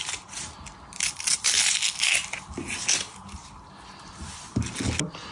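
Onion skin and outer layers being peeled off by hand: a few soft, short papery crackles and tears, the loudest about two seconds in.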